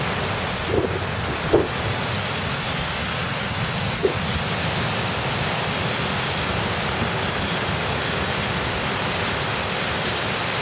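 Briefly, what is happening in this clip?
Heavy wind-driven rain of a severe thunderstorm pouring steadily. A few brief sharp knocks stand out.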